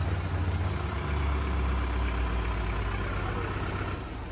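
Tractor diesel engine running steadily, heard close up from the tractor's own seat as a low drone that eases slightly near the end.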